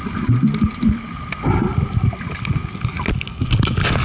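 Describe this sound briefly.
Underwater sound through a waterproof compact camera: a muffled low rumble of moving water.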